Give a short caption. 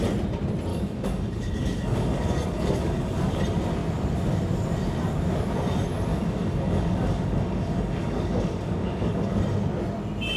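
Kolkata electric tram car running on its rails, a steady rumble and rattle of the wheels and car body.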